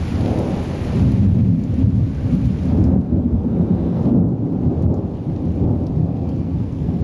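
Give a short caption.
Thunder rolling over steady rain in a thunderstorm.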